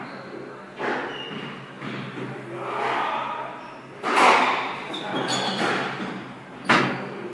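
Squash ball hit by rackets and smacking off the court walls in a rally: three sharp cracks, about half a second in, a little past halfway and near the end, each ringing on in the enclosed court. Short high squeaks of court shoes on the wooden floor come between the hits.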